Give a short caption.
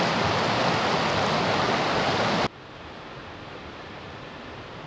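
Creek water rushing over rocks.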